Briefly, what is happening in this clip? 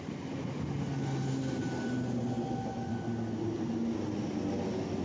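Class 317 electric multiple unit running alongside the platform.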